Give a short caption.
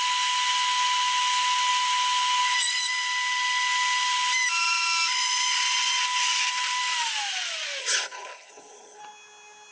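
Homemade plywood CNC router: the stepper motors whine as the axes move.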